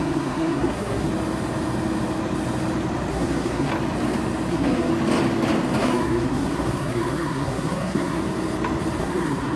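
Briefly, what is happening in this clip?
JCB 3DX backhoe loader's diesel engine running steadily under hydraulic load while the backhoe arm digs, with a steady hum.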